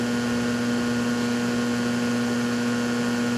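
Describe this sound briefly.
Steady electrical mains hum, a low buzz that holds unchanged throughout.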